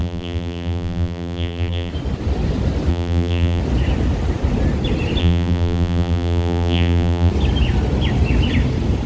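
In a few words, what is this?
bird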